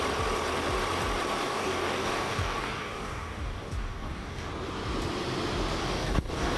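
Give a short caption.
A BMW E39 M5's newly replaced electric auxiliary fan running with the engine idling: a steady whoosh of air with a thin whine. The fan runs because the air conditioning is on, which shows that the replacement fan works.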